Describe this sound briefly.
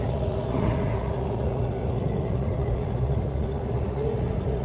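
Small outboard motor idling steadily, a low rumble with a steady hum.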